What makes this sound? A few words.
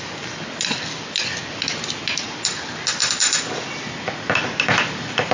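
spoon on glass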